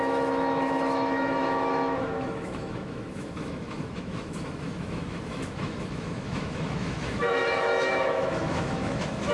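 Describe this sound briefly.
EMD GP7 locomotive's Leslie S5T air horn blowing repeatedly as the train approaches, including a long-long-short-long crossing signal. Under it.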